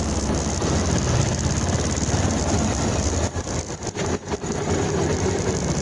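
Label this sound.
motorcycle engine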